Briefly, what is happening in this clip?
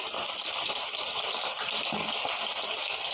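Chicken pieces deep-frying in hot oil in a kadhai on a low flame: a steady sizzle dotted with fine crackles, as the pieces turn golden brown.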